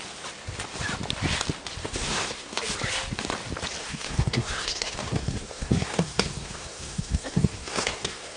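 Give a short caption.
Deep powdery snow crunching and swishing under a child's hands and knees as they crawl through it, in many short irregular crunches.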